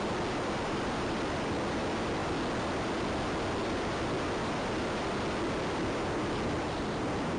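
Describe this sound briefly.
Loud rushing wind noise on the microphone of a camera riding aboard a 1/6-scale BAC IV model glider in flight, with no motor heard. The airflow eases briefly a few times.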